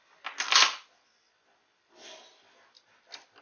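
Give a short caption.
Handling noise from the opened plastic headset casing and metal tweezers being moved about on a desk.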